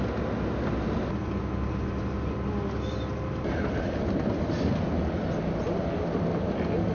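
Steady road rumble heard inside a moving vehicle, with faint voices in the background.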